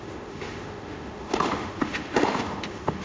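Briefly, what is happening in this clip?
Tennis ball strikes on a clay court.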